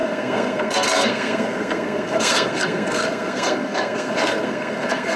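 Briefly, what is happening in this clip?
A flathead screwdriver and fingers scraping and rubbing on a microwave's plastic door latch while its spring is hooked back on, with scattered light clicks. One sharp click late on, as the latch spring catches on its hook.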